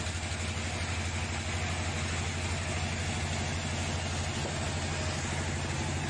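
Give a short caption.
Band sawmill's engine running steadily, with scattered sharp knocks as the log is set and clamped on the saw carriage.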